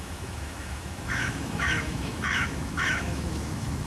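A bird calling four times in quick succession, evenly spaced about half a second apart, over a steady low rumble of wind on an outdoor microphone.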